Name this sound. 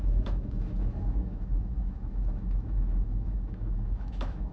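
tram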